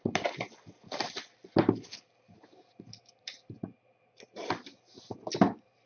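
Hands handling a shrink-wrapped cardboard box of trading cards as it is turned over and cut open with a box cutter: irregular rustles, scrapes and taps of plastic wrap and cardboard. The loudest bursts come about two seconds in and again near the end.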